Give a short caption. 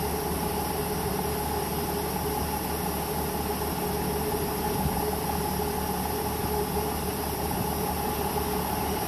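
Japanese railway level-crossing warning bell sounding steadily, a repeated ringing at an unchanging pitch: the crossing is closed and a Seibu Ikebukuro Line train is approaching.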